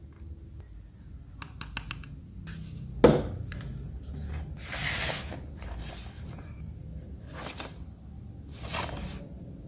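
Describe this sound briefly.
Hands handling small plastic fans and a paperboard box: scattered clicks, knocks and scrapes, with a few longer rustling slides as the box is slid open and the fan taken out.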